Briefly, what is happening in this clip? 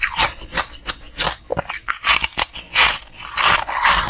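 Ice being bitten and chewed: a dense run of sharp crunches and cracks.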